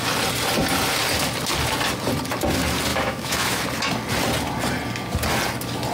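Crumpled paper towel wiping and scrubbing crumbs and crusted grime off an enamel gas stovetop: faint, irregular rustling and scraping strokes, with a couple of sharper taps about a half and two and a half seconds in.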